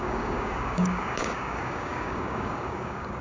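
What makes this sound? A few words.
softball impact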